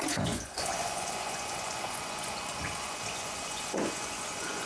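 Homemade bath bomb splashing into a filled bathtub, with droplets falling back onto the water for about a second. A steady faint fizzing hiss follows as the bomb dissolves on the tub floor, with a single drip about four seconds in.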